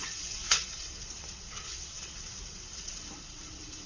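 Chopped ginger sizzling and crackling in hot ghee, with one sharp click under a second in.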